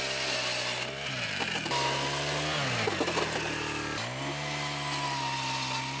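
Gas-powered ice auger running at high throttle as its spiral bit bores through pond ice; the engine pitch sags and picks back up a few times as it works.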